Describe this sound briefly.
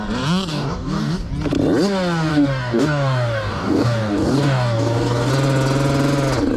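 Yamaha YZ85 two-stroke dirt bike engine revving hard and changing gear, its pitch climbing and dropping over and over.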